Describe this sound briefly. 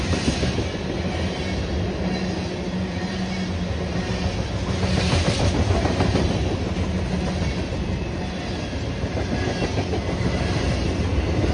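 A freight train of loaded tank cars rolling past close by: a steady rumble of steel wheels on rail with repeated clickety-clack of wheels over rail joints.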